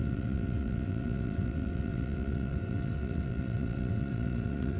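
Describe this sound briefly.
Boeing 737-800's CFM56-7B turbofan engines heard from inside the cabin during the climb after takeoff: a steady loud rumble with several steady whining tones over it.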